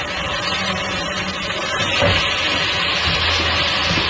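Chopped onions sizzling as they fry in hot ghee in a saucepan, stirred with a spatula, with a single clack of the spatula against the pan about halfway through.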